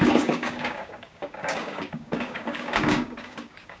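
Handling noise from a Samsung soundbar being turned over and set down on a tabletop: a run of scrapes and knocks at the start, then single knocks about one and a half and three seconds in.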